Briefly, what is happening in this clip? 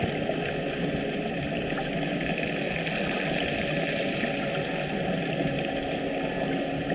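Steady underwater hum and hiss, the sound of the sea heard through an underwater camera, with a few faint scattered clicks.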